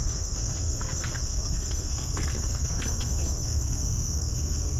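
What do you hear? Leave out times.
A steady, high-pitched chorus of insects such as crickets, with a low rumble underneath.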